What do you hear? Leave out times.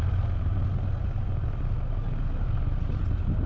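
Engines of a Makruzz high-speed catamaran ferry running with a low, steady drone as the ferry comes in to the jetty.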